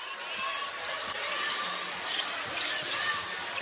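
Basketball being dribbled on a hardwood arena court, with steady crowd noise in the background.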